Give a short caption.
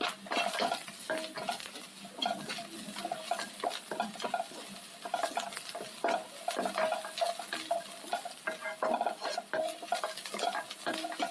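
Wooden spatula stirring and scraping sliced onions and cashew nuts around a nonstick pan, with many quick clicks and scrapes over the steady sizzle of hot coconut oil.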